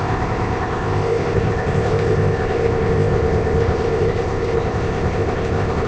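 Large diesel forklift's engine running steadily as it creeps forward carrying a heavy load. A steady high whine comes in about a second in and stops near the end.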